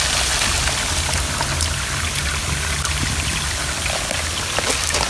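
Hot rendered fat being poured from a pot into a steel bowl through a slotted spoon, a steady hiss of pouring, foaming fat, with a few sharp light clicks.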